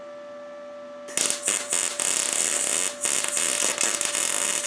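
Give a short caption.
Arc Captain MIG 200 welder laying beads on sheet steel with 0.030 wire.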